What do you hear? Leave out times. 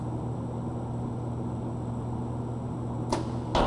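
A compound bow being shot.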